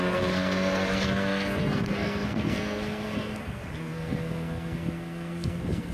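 Car engines running at steady revs, an even tone that drops a little in pitch about one and a half seconds in.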